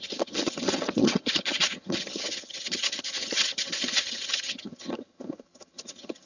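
Crinkly rustling and crackling of Dyneema composite (DCF) tent fabric as it is gathered up, rolled and stuffed into its sack, with a sharp click about half a second in.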